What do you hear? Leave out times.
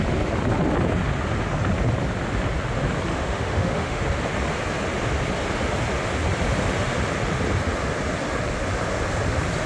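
Ocean surf breaking and washing on a sandy beach, a steady rushing noise, with wind buffeting the microphone.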